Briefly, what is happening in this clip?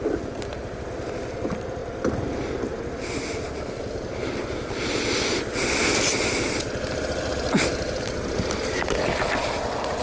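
Suzuki Burgman Street 125 scooter on the move.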